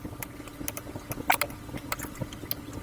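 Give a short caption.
Apple Pencil tip tapping on an iPad's glass screen: scattered light clicks, over a faint steady hum.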